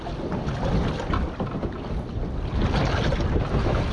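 Wind buffeting the microphone over the steady rush of the sea around a small boat, rising and falling in gusts.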